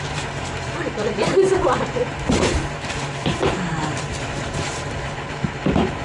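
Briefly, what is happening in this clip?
Plastic courier mailer bag rustling and crinkling as it is opened and cardboard shoe-style boxes are slid out and handled, with a few sharp knocks from the boxes.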